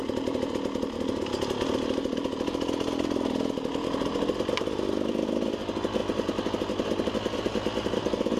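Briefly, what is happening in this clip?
KTM 300 two-stroke dirt bike engine running under load on rough trail.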